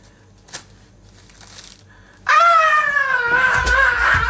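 A person lets out one long, high wail lasting about two and a half seconds, starting about halfway in. Before it there is only faint room sound with a single click.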